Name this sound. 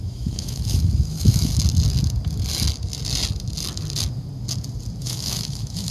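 masking tape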